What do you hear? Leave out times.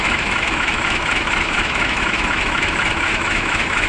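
Heavy diesel engine idling steadily.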